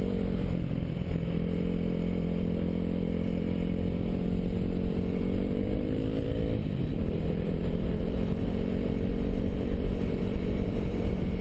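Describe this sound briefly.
Kawasaki KLX250 dual-sport motorcycle running on the move. The single-cylinder engine's pitch climbs and drops again and again as the throttle is worked through the ride.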